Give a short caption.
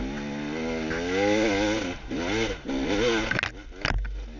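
Dirt bike engine pulling away and revving up and down repeatedly under throttle, with scattered knocks and clatter from the bike riding over rough ground.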